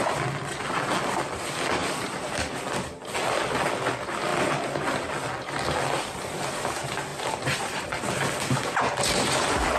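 Latex balloons being pressed and kneaded by hand against a tabletop: irregular rubbery squeaks and rubbing, with a few sharp creaks and a louder stretch of rubbing about nine seconds in.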